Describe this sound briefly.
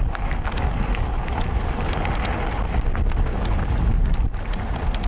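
Mountain bike riding over a rough track, heard from a camera on the bike. Wind buffets the microphone in a steady low rumble, with a dense, irregular clatter of tyres and bike parts rattling over stones.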